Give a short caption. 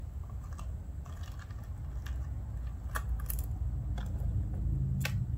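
A few scattered light clicks and taps of metal feeding tongs against an egg and a plastic tub, over a low steady hum.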